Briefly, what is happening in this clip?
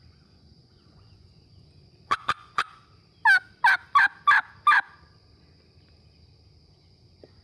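Turkey yelping.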